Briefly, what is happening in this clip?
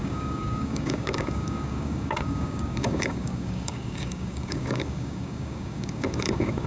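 Small, sharp metallic clicks at irregular intervals as .22 rounds are pressed one at a time into the Ruger Charger's 15-round magazine.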